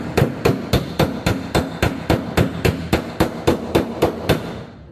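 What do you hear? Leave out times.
Body hammer planishing a welded seam in a Holden Torana's steel rear quarter panel against a dolly pushed firmly behind it, in runs of sharp metallic blows broken by short pauses.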